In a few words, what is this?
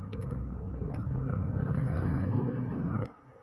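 engine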